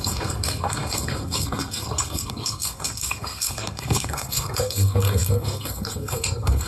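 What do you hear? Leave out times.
Dog licking a rubber lick mat.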